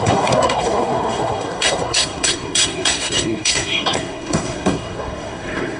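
Butcher's knives and cleaver knocking and clinking on a wooden chopping block and on each other: about a dozen sharp, ringing knocks in quick irregular succession through the middle, with voices in the background at first.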